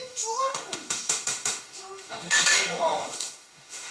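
Metal utensils clinking against metal cooking pots: a quick run of about half a dozen light knocks, then a louder clatter about two and a half seconds in.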